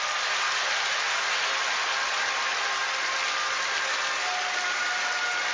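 Large stadium crowd applauding, a dense steady clapping. About four and a half seconds in, a few faint held tones come in over it.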